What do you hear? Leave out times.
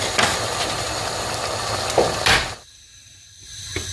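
Eggs and tomato slices frying in hot oil in a nonstick pan: a steady sizzle with four sharp pops of spattering oil, the last two louder.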